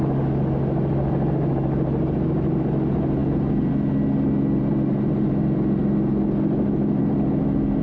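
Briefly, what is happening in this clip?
Light helicopter's engine and main rotor running steadily at hover power while it hover-taxis low over the airfield, heard from inside the cabin as an even, loud drone with no change in pitch.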